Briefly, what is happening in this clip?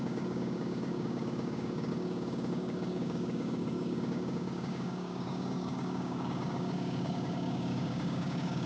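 Yamaha YL2C 100 Trailmaster's single-cylinder two-stroke engine idling steadily, running better with a new magneto-side crankshaft seal fitted. The owner still suspects a carburetor fuel problem, possibly the float.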